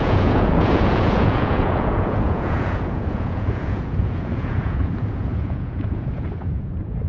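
Volcán de Fuego erupting: a loud, deep rumbling roar from the summit explosion. It swells again about half a second in, then slowly dies away.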